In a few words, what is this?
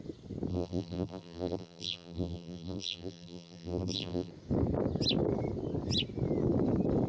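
bird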